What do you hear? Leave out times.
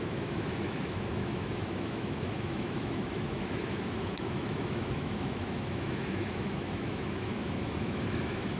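Steady low rushing of a river flowing close by.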